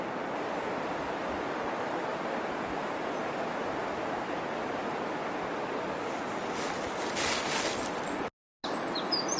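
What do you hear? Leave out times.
Steady rush of a mountain stream.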